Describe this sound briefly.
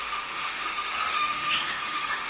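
Wheels of a DR class 202 (V 100) diesel locomotive squealing against the rails as it rolls slowly along the track.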